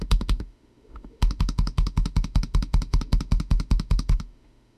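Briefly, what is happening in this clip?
Typing on a stock GAS67 mechanical keyboard with Akko Starfish switches and Terra PBT dye-sub keycaps, all parts unmodded.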